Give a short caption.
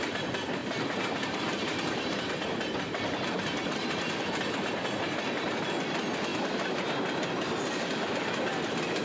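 Freight train of tank cars, boxcars and an autorack rolling past on the near track: steady, loud wheel-on-rail noise from the passing cars.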